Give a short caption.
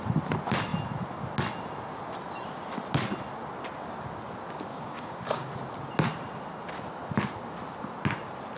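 A basketball bouncing on an asphalt court.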